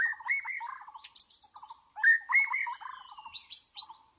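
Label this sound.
songbird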